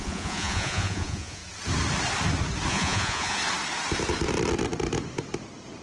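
Fireworks display going off in rapid succession: a dense run of booms and hissing bursts. About three and a half seconds in, a spell of sharp crackles, then the sound fades.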